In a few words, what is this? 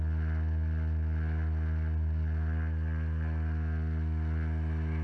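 pressure washer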